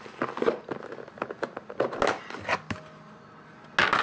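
Plastic takeout container and food being handled: scattered sharp clicks and crackles, then a louder clatter about four seconds in.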